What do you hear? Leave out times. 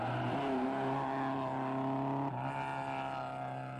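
Rally car engines revving hard as cars pass one after another on a tarmac stage, the pitch climbing and dropping again and again with gear changes and lifts off the throttle.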